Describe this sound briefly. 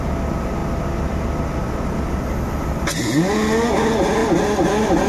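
Drilling-rig machinery running with a steady low rumble.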